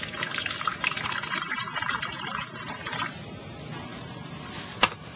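Hot water poured in a steady stream into a ceramic tea bowl, stopping about three seconds in. A single sharp click comes near the end.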